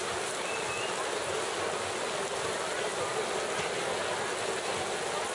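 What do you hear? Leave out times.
Heavy rain pouring down and splashing on wet ground, a steady unbroken hiss.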